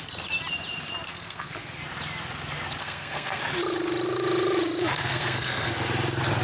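Plastic toy trucks clicking and scraping in loose soil. About three and a half seconds in, a louder, steady pitched hum starts over a low drone and lasts just over a second.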